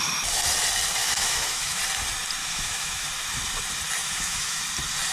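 Steady hiss of a pot of ginger tea heating on a camp stove, with a few faint clicks.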